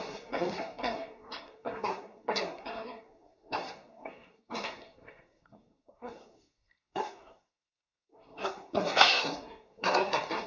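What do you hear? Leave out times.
Sheet-metal knocks, clunks and scraping from a White-Westinghouse clothes dryer's cabinet as hands work inside it, shifting its panels. The knocks come irregularly.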